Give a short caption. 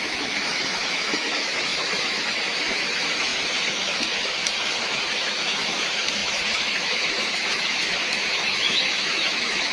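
Steady rush of water in a tropical forest.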